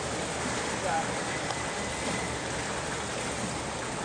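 Steady rushing noise of water in an indoor swimming pool, where a swimmer in a life jacket is floating and treading water.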